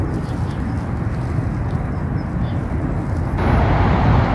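Outdoor background noise: a low rumble of wind on the microphone under a faint steady rush, which steps up abruptly to a louder, fuller rush about three and a half seconds in.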